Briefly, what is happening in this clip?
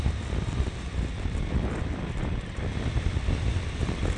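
Triumph Tiger 955i's three-cylinder engine running under way, mixed with heavy wind rumble on the mirror-mounted camera.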